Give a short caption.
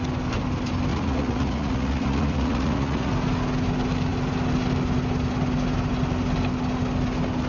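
RUBBLE MASTER RM 100GO! mobile impact crusher running under load as it crushes asphalt, with its screen and an excavator feeding it working alongside. The engine and crushing noise make a dense, continuous din over a steady hum.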